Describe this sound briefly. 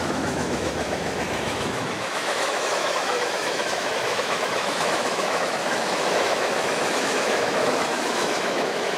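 Freight train cars rolling past on steel wheels in a steady, loud rail clatter: centerbeam lumber cars giving way to boxcars.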